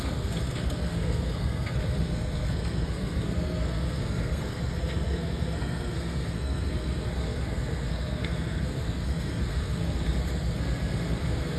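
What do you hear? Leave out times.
Steady low rumble of a jet airliner's cabin in flight: engine and airflow noise heard from a window seat during the descent to land.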